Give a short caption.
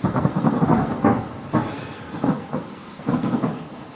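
Distant aerial firework shells bursting: an irregular string of bangs that come in clusters with short gaps between them.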